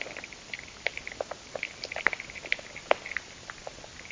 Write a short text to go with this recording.
The minuscule life of a pond, recorded with a contact microphone, buried directly into the silt. Small animals are moving, diging, eating.